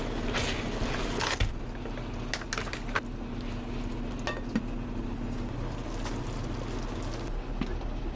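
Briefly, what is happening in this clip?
Kitchen handling sounds.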